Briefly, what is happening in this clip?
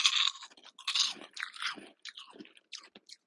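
Freeze-dried candy being bitten and chewed close to the microphone. There are two long, loud bursts of crisp crunching.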